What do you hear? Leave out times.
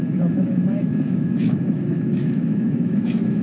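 Location sound from old news film: a steady low din of voices and outdoor noise, with a few scattered clicks.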